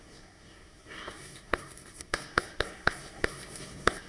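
Chalk writing on a blackboard. After a quiet first second comes a soft scratch, then a quick run of sharp taps and short strokes, about four a second.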